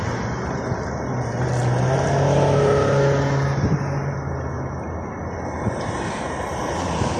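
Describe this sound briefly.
Steady city road traffic: cars and minibuses driving past.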